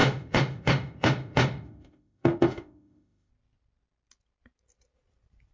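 Small ball-peen hammer striking a brass mainwheel bushing set in a brass clock plate over a steel anvil, peening the bushing's edge into the plate: six quick, evenly spaced blows, about three a second, each with a short bright ring. About a second later come two lighter knocks.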